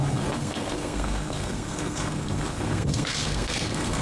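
Shower spray running steadily, water splashing on a body and a tiled floor, with a brief splash or movement about three seconds in.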